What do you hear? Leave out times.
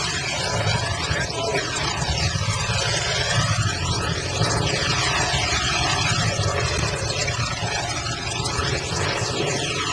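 Steady, loud engine noise from heavy machinery, with a slow swirling, phasing sweep running through it.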